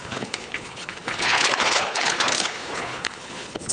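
Large sheet of flip chart paper being turned over: loud paper rustling and crackling about one and a half seconds in, with a few sharp clicks near the end.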